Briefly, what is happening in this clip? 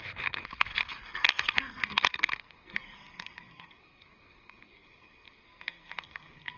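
Wind and rattling on a GoPro camera rig carried up on a kite line.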